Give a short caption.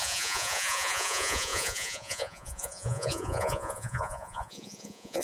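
Blue copper sulfate solution, drained off the crystals, poured in a stream from a plastic bucket into a glass beaker.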